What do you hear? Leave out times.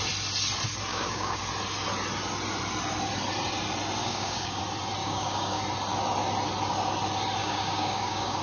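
Henry canister vacuum cleaner running steadily with a low motor hum, its crevice nozzle sucking at a rubber van floor mat.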